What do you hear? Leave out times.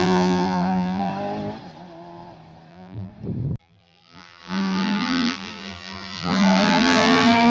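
Rally cars racing past one after another, four passes, each engine revving hard with gear changes as it swells in and fades away. A sharp crack comes at the loudest point of the third pass.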